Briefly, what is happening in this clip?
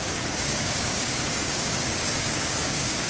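Waterfall pouring down steep rock and splashing onto boulders.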